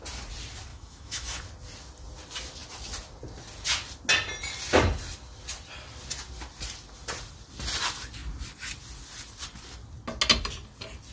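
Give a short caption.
Scattered clicks, knocks and rubs of hand work on the truck while the parking brake is set.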